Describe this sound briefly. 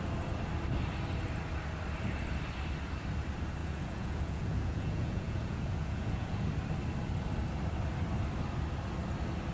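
Diesel-electric freight locomotives running at low power as a grain train creeps along slowly: a steady low engine drone with faint higher swells.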